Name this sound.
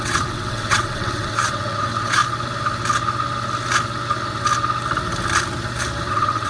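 lathe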